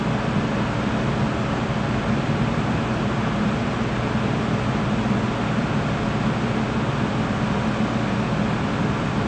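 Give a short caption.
Steady rushing hum of a ventilation fan, with a low drone under the air noise. It does not change.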